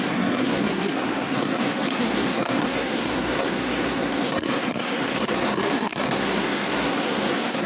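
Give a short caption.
FPV racing drone in fast flight: a steady, loud rushing hiss.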